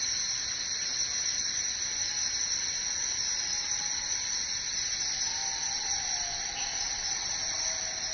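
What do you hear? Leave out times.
A steady, high-pitched chorus of rainforest insects.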